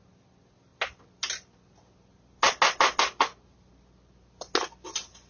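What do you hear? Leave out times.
A measuring cup scooping and scraping granulated sugar in a plastic canister: scattered crunchy scrapes and plastic clicks.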